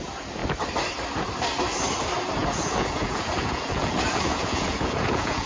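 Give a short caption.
Mumbai suburban local train running, with the steady rumble of its wheels and irregular clicks as they pass over rail joints. Brief high wheel squeals come now and then.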